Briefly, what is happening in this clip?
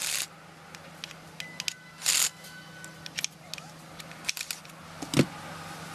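Cordless drill-driver backing out the small screws that hold a Bose SoundDock's circuit board, in short bursts, among clicks and rattles of the plastic housing and loose screws being handled, over a low hum.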